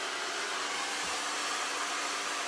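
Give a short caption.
Handheld hair dryer running steadily: a constant rush of air with a steady motor hum, blowing wet poured paint across a tabletop.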